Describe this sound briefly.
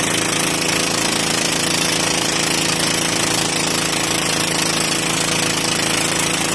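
A motorized outrigger boat's engine running steadily at speed, loud and even throughout, with the rush of water and spray along the hull.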